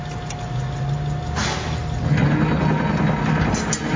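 Sheet-metal machine running steadily while perforated steel strap is fed into it. A rushing mechanical noise sets in about one and a half seconds in, and a few sharp metallic clicks come near the end.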